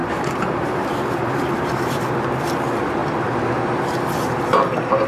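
Two sharp metal clunks near the end as a loosened starter motor is shifted forward against the transmission's block plate, over a steady low hum.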